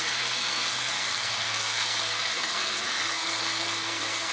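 Chicken breasts sizzling in a pan of pan juices, a steady hiss, with a low steady hum underneath.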